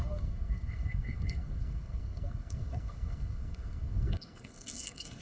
Trail, Ouabache State Park, Bluffton, IN, USA - Birds on Trail 3, Ouabache State Park (sound recording by Izzy Irelan and Grant Reasoner)
Audio recorded by Izzy Irelan and Grant Reasoner. Birds on Trail 3 in Ouabache State Park, Bluffton, IN. Recorded at an Arts in the Parks Soundscape workshop at Ouabache State Park, Bluffton, IN. Sponsored by the Indiana Arts Commission and the Indiana Department of Natural Resources.